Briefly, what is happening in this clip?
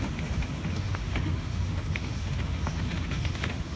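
Wheelchair wheels rolling over a gravel path: a steady crunching crackle of small stones, with a low rumble underneath.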